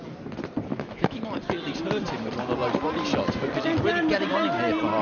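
Arena sound in a boxing hall: voices in the hall, heard most in the second half, with scattered sharp knocks from the action in the ring.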